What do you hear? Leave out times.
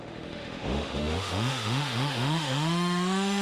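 Chainsaw cutting oak limbs, its engine revving up and dropping back again and again.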